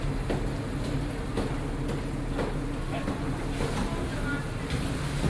Xingzheng St., Xindian Dist. - Traditional markets
Xindian District, New Taipei City, Taiwan, 7 November 2012